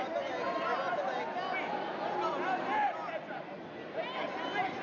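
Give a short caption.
Crowd of spectators and coaches talking and calling out over one another, a steady babble of many voices.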